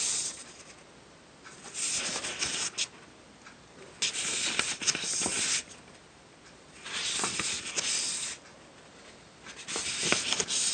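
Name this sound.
paper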